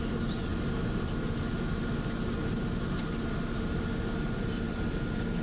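Steady low drone of a road vehicle driving, heard from inside its cabin, with a thin steady whine above the hum.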